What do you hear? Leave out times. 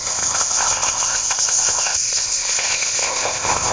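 Steady high chirring of crickets throughout.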